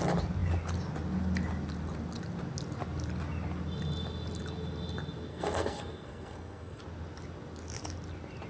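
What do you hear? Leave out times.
Close-up chewing and biting of rice and fish eaten by hand, with many small wet mouth clicks and a few sharper smacks.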